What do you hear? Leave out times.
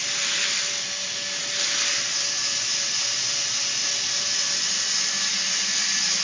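K'nex roller coaster's small electric motors whining steadily as they drive the chain lift.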